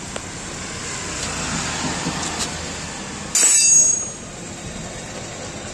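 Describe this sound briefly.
Steady background noise with a few faint clicks.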